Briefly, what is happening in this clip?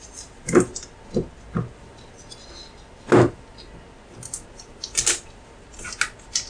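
Sticks of plasticine being picked up and set down on a paper-covered table: a handful of dull knocks, three of them loud, with the light crinkle of disposable gloves rubbing between them.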